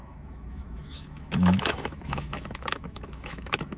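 A man chewing bite-sized frosted pastries, with a short closed-mouth hum about one and a half seconds in, followed by quick crackly clicks of eating.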